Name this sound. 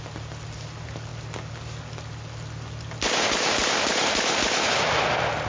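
revolver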